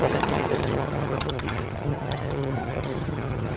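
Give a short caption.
Ballpark crowd chatter: indistinct voices of spectators and players over steady background noise.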